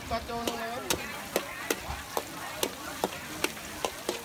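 Sharp taps, about two a second, over a steady sizzling hiss: the sound of food being cooked and stirred.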